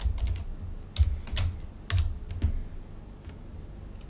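Computer keyboard keystrokes: about seven separate key presses over the first three seconds, typing a short command and pressing Enter, then quiet.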